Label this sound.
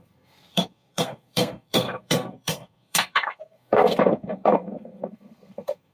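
hammer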